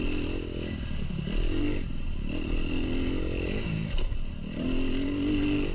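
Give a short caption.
2019 Kawasaki KX250's four-stroke single-cylinder engine heard up close from the bike, revving up and falling back again and again as the rider works the throttle and gears around a motocross track, with wind on the microphone.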